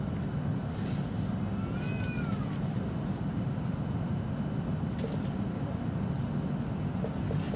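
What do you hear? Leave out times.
Passenger-cabin ambience inside a W7 series Shinkansen.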